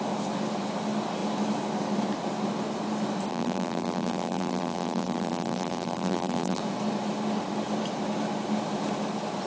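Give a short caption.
Inside an airport apron bus on the move: a steady drone from the bus's running gear and engine, with a constant low hum, unchanging throughout.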